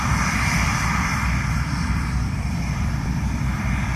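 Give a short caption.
Engines of two military aircraft running loudly on the runway and through their takeoff.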